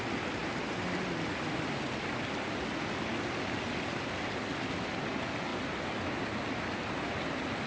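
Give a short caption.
Fast mountain river rushing through rapids over boulders: a steady, even noise of churning whitewater.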